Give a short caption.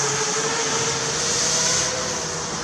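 Battery-powered RC hovercraft's electric fans whining as it drives, the pitch wavering and dipping briefly with the throttle, over a rushing hiss.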